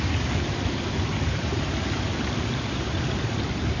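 Steady rush of running water, an even hiss with no distinct events.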